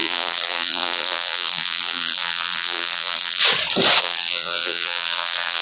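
Plastic-gloved hands rubbing hair bleach through wet hair on the scalp: a steady wet squishing and rubbing, with the crackle of the thin plastic gloves.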